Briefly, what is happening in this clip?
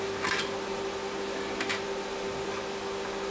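Steady electrical hum from the bench equipment, with a few light clicks and taps as a measuring probe is set on points of a graphics card's circuit board.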